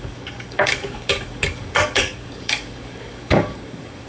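A metal fork clicking against a flip waffle maker and a ceramic plate as a cooked waffle is lifted out. It makes a string of about seven light, sharp clicks and taps, unevenly spaced.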